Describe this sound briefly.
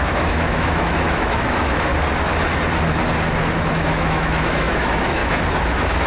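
Container ship engine room machinery running: a loud, steady din of diesel engines and pumps with a deep hum underneath.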